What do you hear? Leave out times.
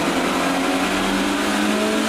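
Toyota Blacktop 20-valve 4A-GE four-cylinder engine making a full-throttle dyno pull through a decat exhaust.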